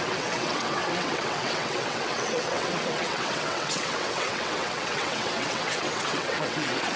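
Steady outdoor background hiss, like running water or forest ambience, with a few faint clicks and ticks.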